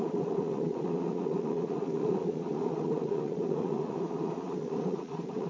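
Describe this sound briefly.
Steady, dull rumbling noise with no clear events in it.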